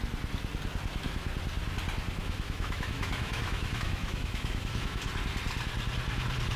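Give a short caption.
Model train running on the layout's track.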